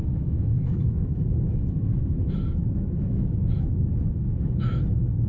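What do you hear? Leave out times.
Diesel locomotive running and rolling along the track, a steady low sound from the cab window.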